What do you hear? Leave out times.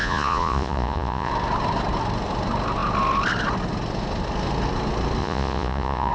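Racing go-kart engine running at speed under load, heard onboard, its note rising and falling through the corners.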